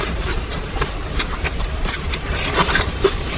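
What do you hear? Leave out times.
Crispy breaded fried chicken cutlet being torn apart by hand, its crust crackling in many small sharp crunches.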